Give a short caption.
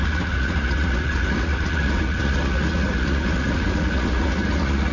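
Dirt late model's V8 racing engine running steadily in the pits, a loud, even rumble with a steady higher whine over it.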